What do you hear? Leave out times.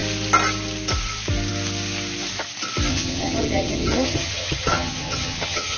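Potato wedges sizzling in hot oil in an aluminium karahi while a metal spatula stirs and scrapes them against the pan.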